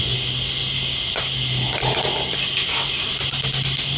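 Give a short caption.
Light, irregular clicks and crackles in small clusters as a glass touch digitizer and a metal-framed display are handled and fitted together by hand with a pointed tool.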